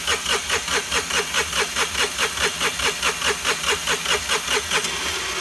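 Starter cranking the freshly rebuilt Tata Ace Gold BS6 diesel engine, about five even compression pulses a second, without firing: the fuel system still has air in it and is being bled at the pump's delivery line. The pulses fade near the end.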